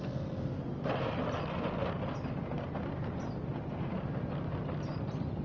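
A foam RC Spitfire model's wheels rolling and rattling on an asphalt runway during its landing rollout, over a steady low rumble, with a sudden louder rush of noise about a second in that fades over the next second or so.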